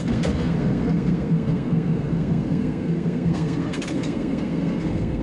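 San Francisco cable car in motion, heard from inside the car: a steady rumble of its wheels on the rails, with a few sharp clanks shortly after the start and a cluster of them about four seconds in.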